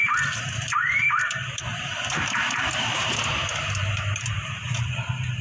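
Car alarm siren sounding in rising whoops about once a second, stopping about a second in; after that, scattered sharp clicks and a steady low hum.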